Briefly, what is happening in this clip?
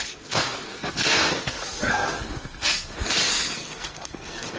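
Snow shovel scooping and tossing snow, a string of irregular scraping swishes, banking snow onto a canvas tent's skirt.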